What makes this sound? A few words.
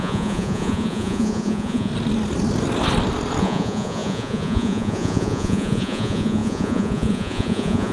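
lawn mower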